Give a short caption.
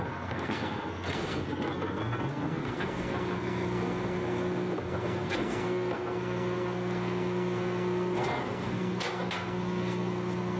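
Battle Motors LET2 / McNeilus XC-RL rear-loader garbage truck running, with knocks and clanks as carts are tipped into the hopper.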